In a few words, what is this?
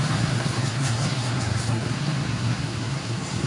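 vehicle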